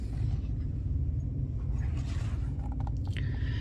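A page of a hardcover picture book being turned by hand: a soft, brief paper rustle about two seconds in and a few faint ticks shortly after, over a steady low hum.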